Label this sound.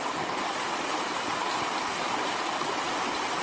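stream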